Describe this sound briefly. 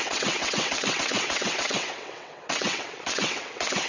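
A newly built MD-65 AK-pattern rifle in 7.62×39 is test-fired for the first time in semi-automatic fire.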